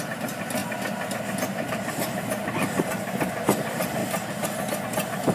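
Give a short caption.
Crawler dozer's diesel engine running steadily under load as it tows a large disc plough through dry ground.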